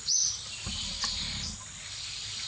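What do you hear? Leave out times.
Forest ambience.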